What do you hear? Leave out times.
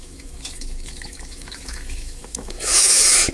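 Diet Dr Pepper poured from a can onto ice in a glass: the liquid splashes and crackles over the cubes and fizzes as the foam rises to the rim.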